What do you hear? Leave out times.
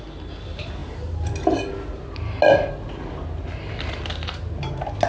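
A small knife and dishes clinking while seeds are cut out of bell pepper halves.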